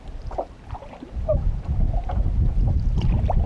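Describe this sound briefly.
Canoe paddle strokes, with water splashing, dripping and lapping along the hull of a Prospector 16' canoe.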